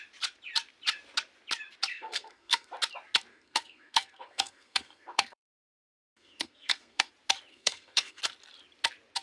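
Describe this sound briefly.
Snail shells being crushed on a flat grinding stone with a stone pestle.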